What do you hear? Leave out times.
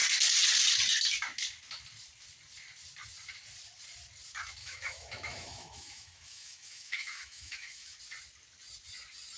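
Aerosol can of primer spraying.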